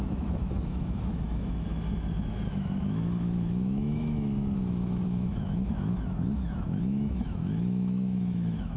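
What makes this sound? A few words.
motorcycle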